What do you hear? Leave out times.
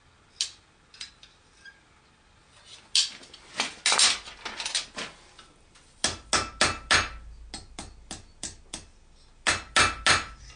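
Hand hammer striking a hot iron hook on the anvil.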